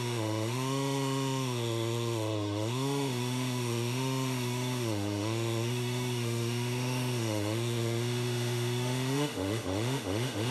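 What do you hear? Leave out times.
Husqvarna two-stroke gas chainsaw running at high revs while cutting through an ash log. Its engine note dips briefly and recovers again and again as the chain bites.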